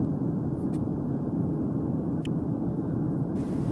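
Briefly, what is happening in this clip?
Steady cabin noise inside a Boeing 737-700 climbing after takeoff: a constant low drone from its CFM56-7B turbofan engines and the rush of air along the fuselage.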